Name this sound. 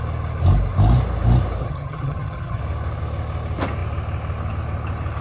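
diesel engine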